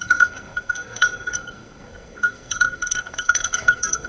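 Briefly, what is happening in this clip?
Bell on a hunting setter's collar jingling steadily as the dog quests through the undergrowth, with crackling of dry bracken and brush underfoot.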